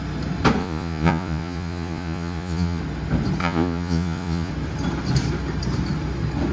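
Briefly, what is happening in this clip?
Cat tracked excavator crawling down a low-loader trailer's ramps: a steady diesel engine hum with several sharp clanks from the steel tracks on the ramp.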